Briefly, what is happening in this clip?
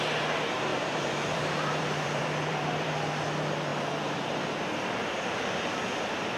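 A Boeing 737-800's CFM56 jet engines at taxi idle: a steady rushing roar with a faint whine.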